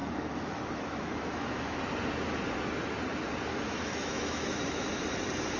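Classic Retrofit Electrocooler AC blower running steadily on a 13.8-volt bench supply. Its fan pushes air out of its open outlets as a steady rush of air over a low hum.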